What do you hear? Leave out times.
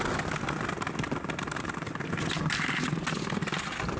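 Skateboard wheels rolling over concrete, with sharp wooden clacks of the board popping and landing.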